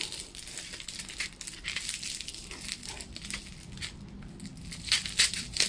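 Plastic wrapping crinkling faintly as a small wrapped package is cut open with scissors and handled, with a few sharper crinkles near the end.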